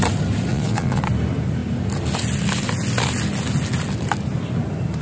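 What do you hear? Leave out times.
Dry crumbled cement pouring onto a soaked cement mound in water: a crackly, gritty patter with scattered sharp ticks.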